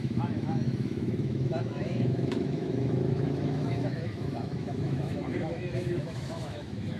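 People talking among themselves over a continuous low mechanical rumble.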